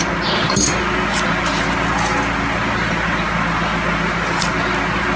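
A roll of double-sided tape and paper pieces handled on a tabletop: two sharp clicks early on, the second the loudest as the tape roll is set down, a faint tap later, over a low steady hum.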